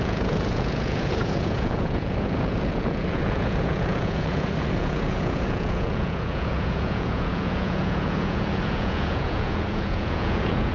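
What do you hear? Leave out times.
Racing kart engines running at race pace under heavy wind buffeting on the microphone, a loud steady noise throughout.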